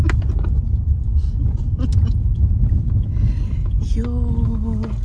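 Steady low rumble of a car heard from inside the cabin, driving over a rough dirt road, with a few light knocks. About four seconds in, a single flat held tone lasts just under a second.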